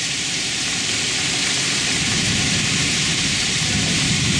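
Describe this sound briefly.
Heavy rain pouring steadily in a summer thunderstorm, heard from behind a rain-streaked window.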